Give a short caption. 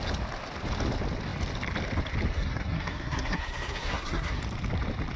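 Wind buffeting the microphone of a mountain bike descending fast, over the continuous crunch and rattle of its tyres on loose gravel and scree.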